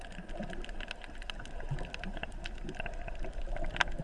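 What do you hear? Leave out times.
Underwater sound heard through a submerged camera: muffled water movement and gurgling bubbles, with many scattered short clicks over a low rumble.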